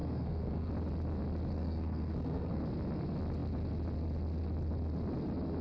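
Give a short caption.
Scheibe SF-25C Falke motor glider's piston engine and propeller droning steadily in cruise, heard from inside the cockpit.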